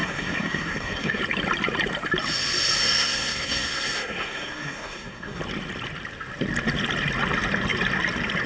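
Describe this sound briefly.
Scuba diver breathing through a regulator underwater.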